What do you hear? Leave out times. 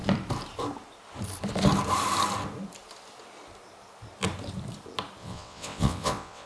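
Leather belt being hand saddle-stitched with two needles and an awl.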